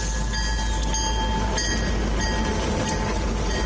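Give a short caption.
Canadian Pacific diesel freight locomotive approaching and passing.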